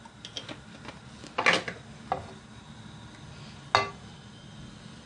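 Kitchen clatter around a frying pan: a few light clicks, then two sharp knocks with a short ring after each, about one and a half seconds in and about three and a half seconds in.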